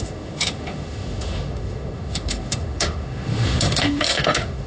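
Metal hand tools clinking and tapping against a truck's front brake hardware: scattered single clicks, then a quick cluster of clinks about three and a half seconds in.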